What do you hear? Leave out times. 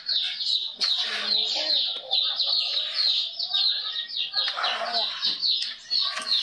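Small birds chirping continuously.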